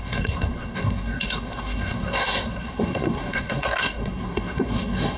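Close-miked ASMR handling and eating sounds: a gloved hand rustles as it picks up a spiky green candy ball, then bites into it with sharp crunches and clicks. There is one longer crackling burst about halfway through.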